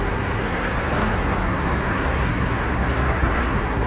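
Steady outdoor background noise: an even hiss with a low rumble underneath, holding level without change.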